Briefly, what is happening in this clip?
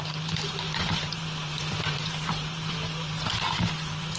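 Pieces of marinated fish being handled and set down on a metal baking tray: scattered short taps and soft wet knocks, a few louder ones, over a steady low hum.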